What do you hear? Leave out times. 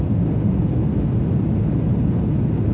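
Steady engine and airflow noise inside the cabin of a Boeing 737-800 descending on approach to land, from its CFM56-7B turbofans and the rushing air. It is a constant low rush with a faint steady hum on top.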